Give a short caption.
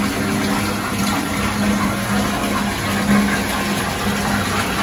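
Tap water pouring from a bathtub spout into the tub as it fills, a steady rush of running water.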